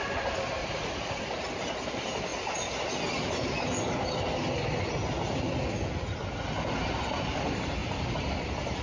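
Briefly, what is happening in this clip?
Two Litra EG electric locomotives, EG 3107 and EG 3103, passing close by on the track.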